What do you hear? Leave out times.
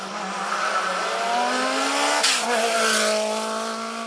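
Lancia Delta S4 Group B rally car's twin-charged four-cylinder engine accelerating hard, its pitch climbing.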